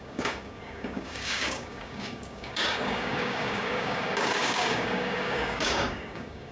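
Kitchen oven door dropped open with a sharp clack about two and a half seconds in, a steady hiss while it stands open, a metal roasting tray scraped in onto the oven rack, and the door shut with a bang about five and a half seconds in.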